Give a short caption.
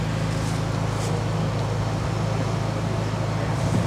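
An engine running steadily.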